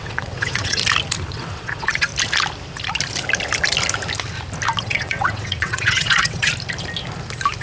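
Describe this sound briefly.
Water splashing and dripping as a pig's head is rubbed clean by hand in a shallow wok of water, with irregular splashes and drips over a steady low hum.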